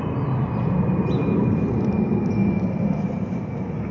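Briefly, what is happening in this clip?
Jet airliner passing overhead in its climb after takeoff: a broad engine rumble with a thin high whine that slowly falls in pitch.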